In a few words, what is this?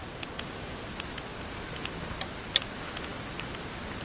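radio knob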